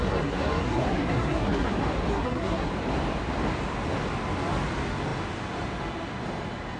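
Elevated 7 subway train running along the steel el structure overhead, a dense rumble that slowly dies away over the last few seconds as the train moves off.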